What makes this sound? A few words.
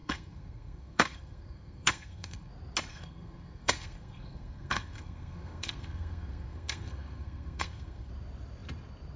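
hoe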